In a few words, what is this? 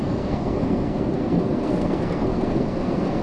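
car interior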